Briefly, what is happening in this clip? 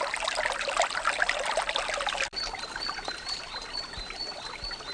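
Shallow creek water running over stones, faint, cutting in and out in stretches.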